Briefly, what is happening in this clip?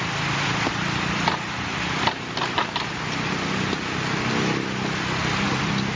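Steady outdoor background noise: a low rumble under an even hiss.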